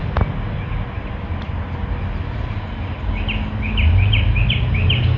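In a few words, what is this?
songbird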